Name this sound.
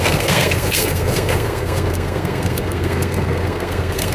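sandwich wrapper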